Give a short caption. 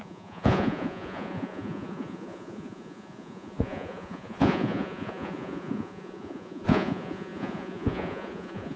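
Fireworks shells bursting one after another.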